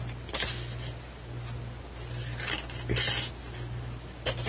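Scissors snipping paper in a few faint, short cuts, the loudest about three seconds in, trimming small corners off a folded paper piece.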